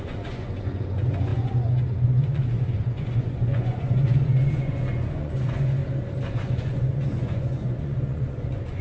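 Steady low hum of a tanker's engine and machinery heard from the bridge, under a rushing wash of wind and heavy sea that swells and eases a few times.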